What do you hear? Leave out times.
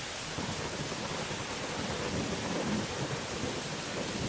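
Thunderstorm: steady rain hissing, with rolling thunder.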